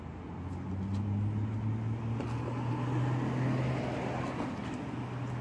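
Motor vehicle engine running, a steady low hum that grows louder about half a second in and then holds.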